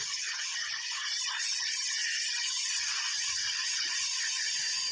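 Dental drill (a handpiece with a burr) running steadily as it cuts decay out of a molar: a loud hiss with a faint high whine. It cuts off suddenly at the end.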